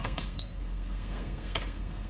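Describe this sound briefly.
A few small clicks and knocks in a quiet small room.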